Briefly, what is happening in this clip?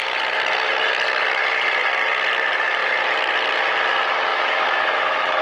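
Piston engines of replica Edwardian aircraft, an Avro Triplane and a Bristol Boxkite, running in flight: a loud, steady drone with a many-toned engine note.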